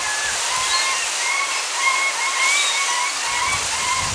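Steady rush of whitewater from a creek's falls, with a run of short, repeated bird calls over it.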